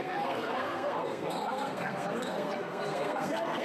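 Basketball game in a gymnasium: a ball being dribbled on the hardwood court among the voices of players and spectators echoing in the hall.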